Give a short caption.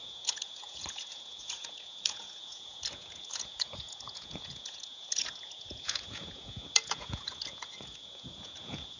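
Kitchen knife cutting and peeling green bananas, with the bananas handled in a pot of water: irregular sharp clicks, scrapes and small water sounds. Crickets chirr steadily underneath.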